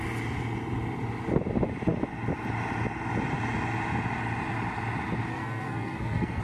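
Bizon combine harvester running steadily in the distance while harvesting, a continuous hum of engine and threshing gear, with wind buffeting the microphone.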